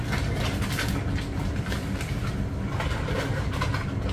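Plastic bag of shredded cheese crinkling and rustling in short scattered bursts as it is shaken and handled, over a low steady hum.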